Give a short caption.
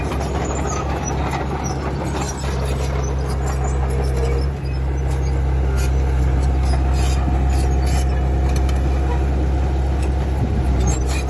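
Crawler bulldozer, a Komatsu D31P, working with a steady diesel engine drone, over which its steel tracks clank and squeal now and then.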